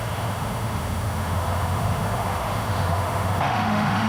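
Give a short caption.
Outdoor ambience: a steady low hum under faint, scattered high bird chirps.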